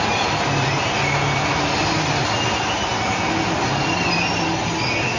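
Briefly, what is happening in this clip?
Steady mechanical din of fairground ride machinery around a giant Ferris wheel, with a low hum and faint high-pitched squeals coming and going.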